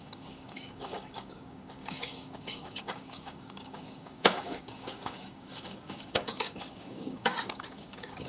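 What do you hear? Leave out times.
Spoon and fork tapping and scraping on plates, with chewing, as mouthfuls are eaten fast.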